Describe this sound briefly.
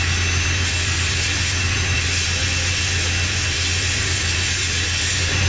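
Abrasive blasting in a media blasting cabinet: a continuous hiss of compressed air and grit from the blast gun stripping paint off a lamp casing, over a constant low hum.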